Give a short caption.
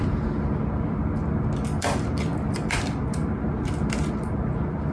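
Sticky tape being peeled off its roll and torn.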